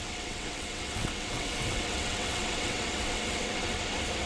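Steady background hiss with a faint steady hum, broken by a single sharp click just after the start.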